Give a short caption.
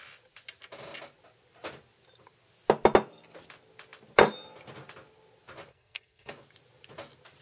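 Clicks, knocks and metallic clinks of small tools and knife parts being handled and set down on a wooden workbench.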